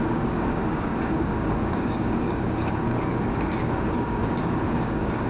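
A few faint, scattered light clicks and ticks from hands turning and handling a Mitutoyo micrometer's metal thimble while it is set to zero.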